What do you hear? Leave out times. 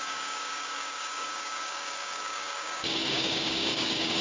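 Sliding panel saw's motor and blade starting up.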